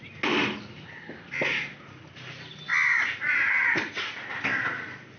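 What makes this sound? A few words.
knife chopping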